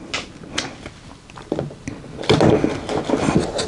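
Paper and a long cardboard kit box being handled on a wooden table. A few light ticks come first, then from about two and a half seconds in a longer stretch of rustling and scraping as the box is moved.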